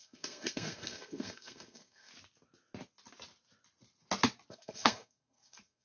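Hands scraping and rubbing on the taped seam of a cardboard box, followed by a few sharp clicks and knocks, the loudest a little after four and five seconds in.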